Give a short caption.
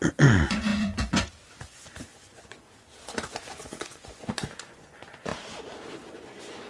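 Cardboard packaging being handled.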